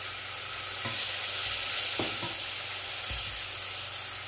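Garlic-ginger paste frying in hot oil and chilli in a steel pot: a steady, dense sizzle, stirred with a black plastic slotted spatula that gives a few light knocks against the pot.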